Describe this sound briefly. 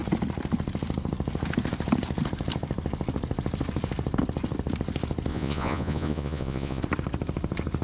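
Small boat engine running steadily with a fast, even chugging beat, under the rustle and clatter of a net full of fish being shaken out into a plastic drum.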